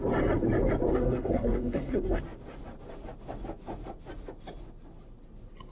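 Automatic carwash rinse water spraying against the car, heard from inside the cabin as a loud pulsing rush that drops away about two seconds in. Faint rubbing of the handheld phone against the seat fabric follows.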